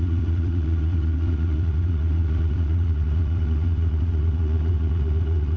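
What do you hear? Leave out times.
Van's RV-4 light aircraft's piston engine and propeller droning steadily in cruise flight, heard from inside the cockpit.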